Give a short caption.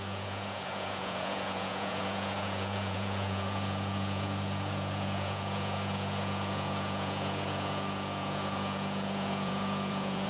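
Frequency-controlled electric plant-trimming machine running, its cutting-head motors humming steadily with a rushing whir as they trim the tops of potted plants.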